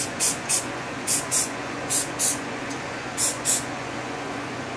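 Aerosol can of Stick Fast CA glue activator sprayed in short puffs, about nine quick hisses mostly in pairs over four seconds, instantly curing the cyanoacrylate glue that holds the jig blocks.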